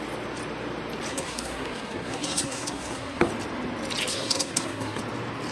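Lemon half squeezed by hand, with faint wet squishes and juice dripping, and a single sharp click about halfway through.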